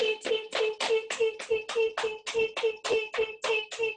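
Hands patting the thighs over jeans in an even run of about fifteen pats, roughly four a second, keeping steady eighth notes.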